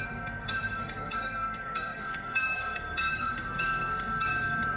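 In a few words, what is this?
diesel locomotive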